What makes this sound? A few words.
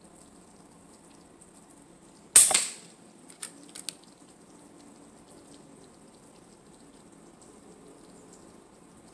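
air rifle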